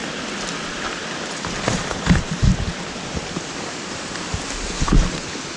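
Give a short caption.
Steady rush of river water.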